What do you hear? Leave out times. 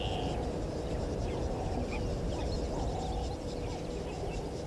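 Outdoor bush ambience: birds calling with scattered short chirps over a low rumbling background noise.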